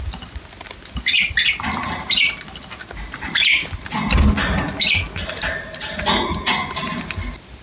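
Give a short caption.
Budgerigars giving short, sharp chirps over fluttering wings.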